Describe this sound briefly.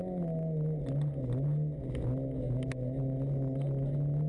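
Honda Civic rally car's B16B 1.6-litre VTEC four-cylinder engine heard from inside the cabin.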